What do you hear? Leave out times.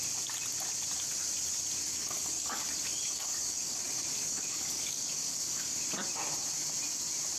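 Ducks and hens feeding on chopped zucchini on bare ground: a scatter of short sharp pecking sounds and a few brief clucks, over a steady high hiss.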